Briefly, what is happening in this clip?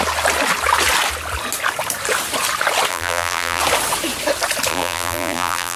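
Water splashing and trickling, with many small irregular splashes.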